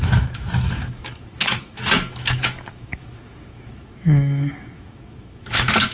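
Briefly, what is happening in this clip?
Toshiba BW-3112 Japanese kanji typewriter clacking, with a string of sharp mechanical clicks and clunks in two bursts as characters are selected and struck.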